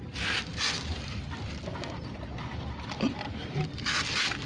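Dry husk bedding rustling in a few short bursts as a hand rummages through it among pet hedgehogs, the loudest burst near the end.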